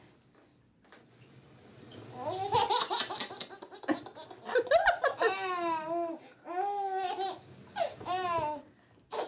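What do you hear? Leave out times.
Baby laughing hard in repeated bursts of giggles and squealing belly laughs.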